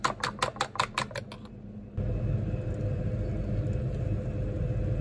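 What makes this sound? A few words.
whisking eggs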